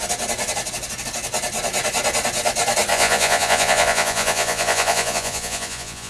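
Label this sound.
pencil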